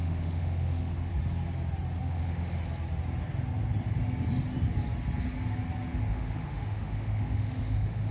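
Chainsaw engine running steadily off in the countryside, its low hum growing rougher and more uneven about halfway through, with a few faint bird chirps above it.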